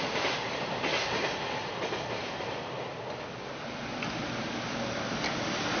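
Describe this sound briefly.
Container freight trains passing on slab track, the wheels clattering over the rail joints in a quick rhythm.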